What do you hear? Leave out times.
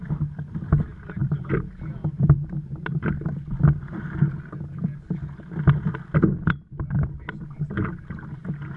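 Water slapping and splashing against the hull of a moving kayak in open-ocean chop, a dense run of irregular knocks and splashes over a steady low hum.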